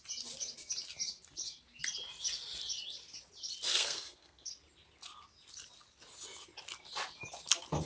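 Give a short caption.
Two people eating rice and fish head curry by hand: chewing, soft crunches and fingers mixing food on steel plates.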